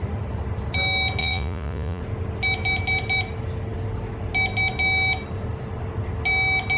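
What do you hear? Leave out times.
Arduino-based Morse code practice oscillator sending random letters in Morse through a small speaker at 9 words per minute.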